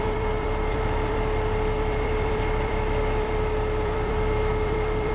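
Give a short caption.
Truck-mounted crane's engine running steadily during a lift, with a steady whine over the engine noise.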